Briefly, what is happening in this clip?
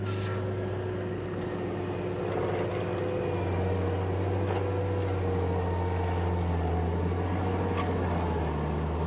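Vermeer 502 stump grinder's engine running at full speed while its cutter wheel grinds into a tree stump.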